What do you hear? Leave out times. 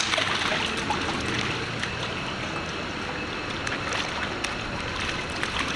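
Shallow rainwater puddle splashing and sloshing as long-tailed macaques wade and run through it: scattered small splashes over a steady noise.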